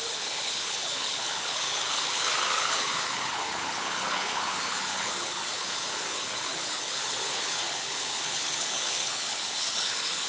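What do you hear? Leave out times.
Street ambience.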